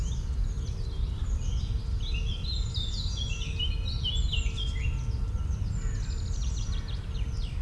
Urnenhain, Parkfriedhof Neukölln, Berlin, Deutschland - cemetery, spring ambience
morning ambience in spring at cemetery Parkfriedhof
(Sony PCM D50, DPA4060)